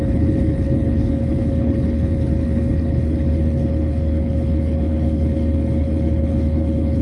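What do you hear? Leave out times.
Cabin noise of a Boeing 737 MAX climbing out, heard inside the cabin at a window seat over the wing: a steady deep engine and airflow drone with a constant whine above it.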